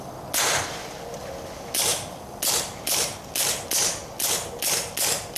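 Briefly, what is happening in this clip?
Ruger MKIII 22/45 Lite .22 LR pistol with a SilencerCo Sparrow suppressor firing ten sharp, muted shots: one single shot.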